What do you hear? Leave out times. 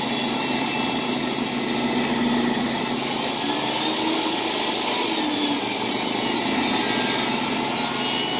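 Electric table saw ripping a board.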